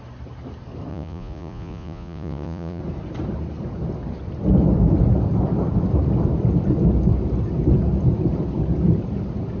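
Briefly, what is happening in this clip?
A long roll of thunder.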